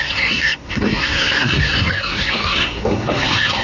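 Baitcasting reel being cranked fast to bring in a hooked bass, its gears giving a high whine that wavers with the cranking. A few dull low knocks sound under it.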